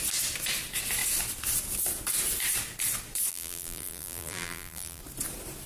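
A deck of gold-edged oracle cards being shuffled by hand: quick, irregular clicks and slaps of card against card, sparser near the end.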